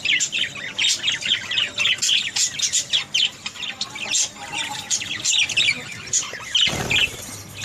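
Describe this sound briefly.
A flock of budgerigars chattering and chirping without a break, many short rapid calls overlapping.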